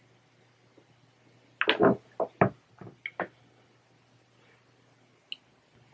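Glass bowl set down on a table: a short run of knocks and clunks between about one and a half and three seconds in, the loudest two near the start of the run.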